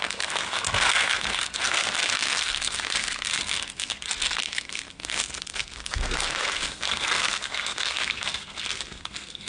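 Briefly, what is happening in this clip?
Parchment paper crinkling and rustling continuously as a roll cake is rolled up tightly in it and pressed into shape by hand.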